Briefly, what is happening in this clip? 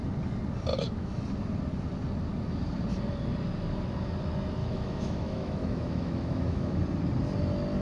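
Steady low engine and road rumble heard from inside a moving car.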